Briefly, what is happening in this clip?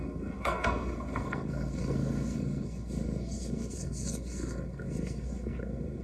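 A kitten purring steadily.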